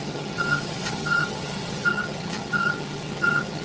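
Operating-room patient monitor beeping steadily, one short high beep about every 0.7 seconds, each beep marking a heartbeat, over a low steady hum.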